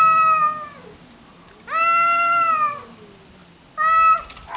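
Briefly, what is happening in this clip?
Two domestic cats yowling at each other in a standoff.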